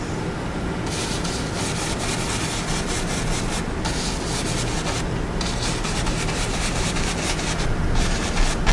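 A 1-inch bristle brush scrubbing and swirling oil paint on a wet canvas, in stretches of a few seconds with short pauses between strokes. A couple of light knocks near the end.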